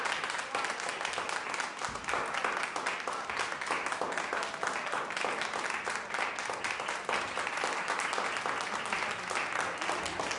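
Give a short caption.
Audience applauding.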